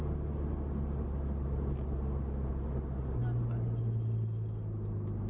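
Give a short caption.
Turbocharged VW Golf GTI four-cylinder engine heard from inside the cabin while driving.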